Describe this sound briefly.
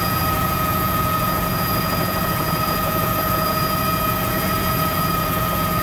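Bell 206 JetRanger helicopter heard from inside the cabin: its Allison 250 turboshaft whine and rotor noise run steady and loud, with several constant high tones over a dense low rumble. The helicopter is on a slow descending approach to land.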